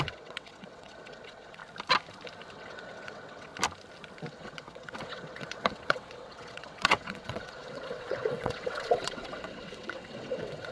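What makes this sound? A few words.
surf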